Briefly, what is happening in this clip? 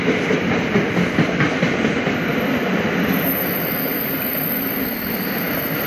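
NJ Transit passenger train's coaches rolling past the platform and picking up speed, the wheel and rail noise growing steadily louder.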